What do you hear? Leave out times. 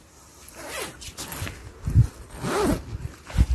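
Zip on the door of an Oex Bush Pro Salamander hooped bivvy being pulled open in several short pulls.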